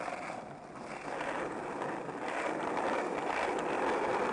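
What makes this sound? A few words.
skateboard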